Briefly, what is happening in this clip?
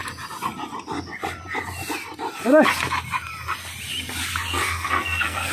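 Pit bull dog panting and scuffling in grass as it grapples with a large lizard, with many quick irregular rustles and clicks.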